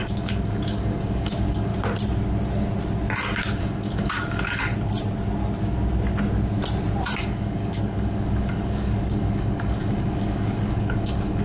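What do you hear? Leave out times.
Hands kneading soft wheat-flour dough in a stainless steel plate: the dough is pressed and pushed around the metal, with irregular clinks and knocks from bangles and the plate, over a steady low background hum.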